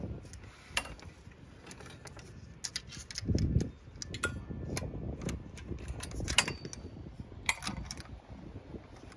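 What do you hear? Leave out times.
Wind buffeting the microphone in gusts, with scattered light metallic clicks and rattles from small hook-and-eye latches and chains being handled on the panel frames.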